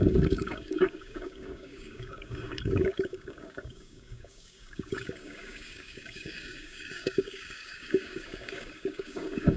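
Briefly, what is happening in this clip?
Muffled underwater sound through a camera held below the surface in shallow water: sloshing and gurgling with a crackle of small clicks.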